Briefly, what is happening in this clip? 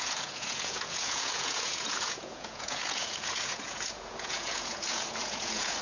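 Plastic cling film crinkling and rustling in irregular bursts as it is stretched over a glass bowl and pressed by hand onto the surface of vanilla pudding cream.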